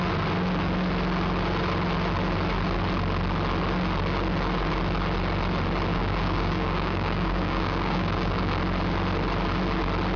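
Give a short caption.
Engine of a snow-plowing vehicle running steadily while it pushes snow, loud and close.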